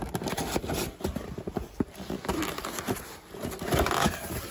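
Cardboard packaging being handled: a small cardboard box pulled out of a larger carton lined with packing, with rubbing, rustling and light knocks, and a louder scrape about four seconds in.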